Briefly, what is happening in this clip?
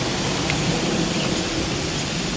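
Steady rain falling, with low rumbles swelling and fading several times. Birds chirp now and then.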